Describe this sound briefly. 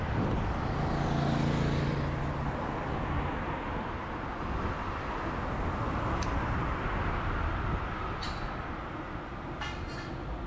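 City street traffic heard from a moving bicycle: a steady rumble of passing vehicles, with a pitched hum of a vehicle going by early on, another later, and a few sharp clicks.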